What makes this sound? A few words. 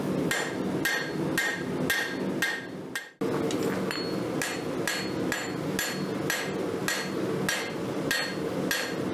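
forging hammer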